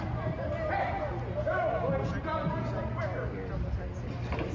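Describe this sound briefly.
Indistinct voices of spectators and players calling out during an indoor lacrosse game, over a steady low hum in a large indoor arena.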